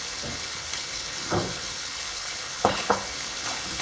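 Diced chicken, peas and green pepper sizzling steadily as they fry in oil in a pan, just seasoned with spices and salt. A wooden spoon stirs and scrapes the pan a few times, twice in quick succession about two and a half seconds in.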